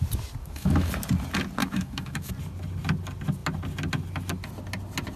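Small irregular clicks and light rattles of a car door speaker being handled, set into its opening in the door's inner panel and screwed in with a hand screwdriver, over a faint low steady hum.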